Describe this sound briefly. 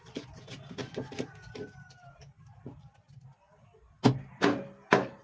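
Heavy kitchen knife chopping a tuna into steaks on a cutting board, with sharp knocks as the blade strikes through to the board.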